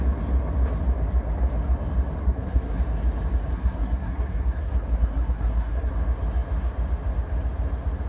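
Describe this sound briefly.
CSX GE diesel-electric locomotives rolling slowly past with their diesel engines running in a steady low rumble.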